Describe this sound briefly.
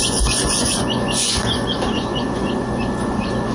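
Newly hatched quail chicks peeping faintly in an incubator, short high cheeps repeating over a thin steady tone.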